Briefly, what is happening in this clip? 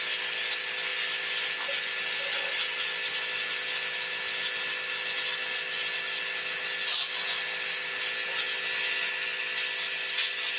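Pressure washer running steadily, its motor whine under the hiss of a high-pressure water jet spraying the cage floor.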